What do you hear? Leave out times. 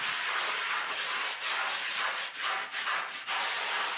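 Hand scrub brushes scrubbing a soap-foamed rug pile in fast, continuous strokes by two people at once.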